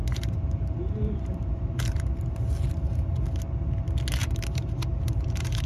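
Foil wrapper of a Pokémon card booster pack crinkling and tearing as it is pulled open by hand, then the cards rustling as they come out. Under it runs the steady low rumble of the car.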